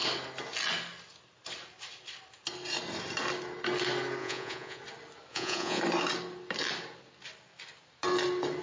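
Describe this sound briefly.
A perforated metal frying spoon scraping and clinking against a kadhai as frying besan sev is turned in the oil, in about eight separate strokes, a few of them leaving a short metallic ring.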